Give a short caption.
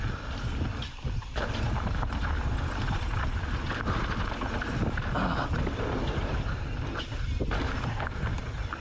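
Mountain bike running fast downhill on a dry dirt and rock trail: the tyres crunch over loose dirt and the bike rattles and knocks over bumps, under a constant rumble of wind on the action camera's microphone.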